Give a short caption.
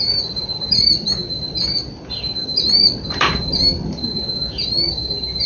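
Killdeer calling.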